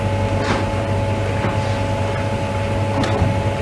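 Steady low electrical hum and room noise picked up by the microphones, with two faint steady tones above it and a couple of soft clicks, about a second in and again near the end.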